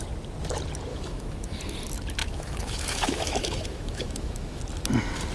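A hooked flathead splashing lightly at the water's edge as it is brought in on a light rod. Scattered small clicks and rustles come through over a low steady rumble.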